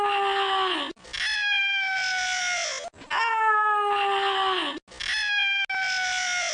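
A person screaming: four long screams, each a little under two seconds and dropping in pitch at its end, looking like the same scream sound repeated.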